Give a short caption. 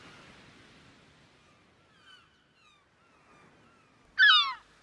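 Gulls calling.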